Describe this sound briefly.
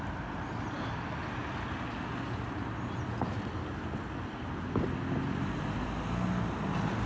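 Steady road traffic noise with a car engine idling, and a few sharp clicks.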